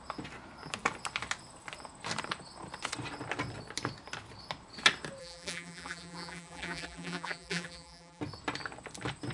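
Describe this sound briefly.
Plastic and rubber moisture barrier being peeled off a car door's inner frame, pulling free of its sticky adhesive: irregular crackling and sharp clicks of the sheet coming away.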